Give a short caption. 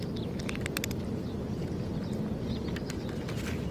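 A cat crunching dry kibble: irregular short, sharp crunches and clicks over a steady low background rumble.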